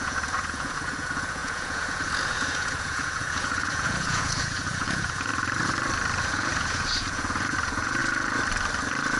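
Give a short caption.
Off-road motorcycle engine running while riding a rocky dirt trail, its pitch rising and falling with the throttle, with occasional knocks from the rough ground.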